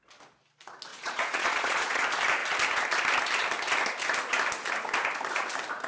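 Audience applauding, starting about half a second in, steady for several seconds and fading near the end.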